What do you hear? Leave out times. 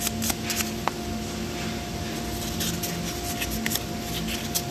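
Sandpaper rubbing by hand on the small steel parts of an air impact gun's vane motor: quick repeated scratchy strokes, cleaning off the dirt that had the vanes sticking.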